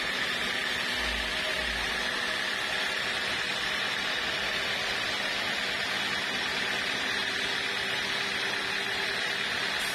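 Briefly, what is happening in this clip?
Band sawmill blade ripping a squared waru gombong log lengthwise into planks, cutting steadily with a constant high tone over the hiss of the cut.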